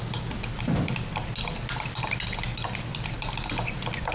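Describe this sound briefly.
A plastic spoon stirring powdered milk and water in a small glass beaker, giving irregular light clicks and taps against the glass.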